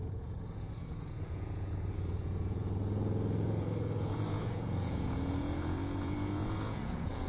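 BSR Raven 250's 229cc air-cooled single-cylinder engine pulling away through a junction. The revs climb for several seconds, drop at an upshift about six and a half seconds in, then run steadily.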